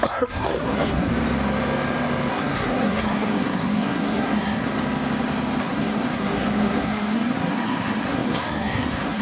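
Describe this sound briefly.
Rear-loading garbage truck's diesel engine running steadily with a constant hum, as its packer blade cycles through the hopper.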